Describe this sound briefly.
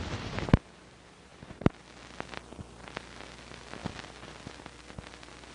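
Dense crackling and popping over a hiss, the surface noise of worn old film.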